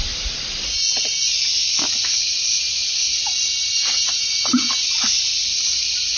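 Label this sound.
insects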